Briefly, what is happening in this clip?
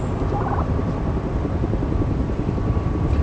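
Wind buffeting the microphone, a steady low rumble.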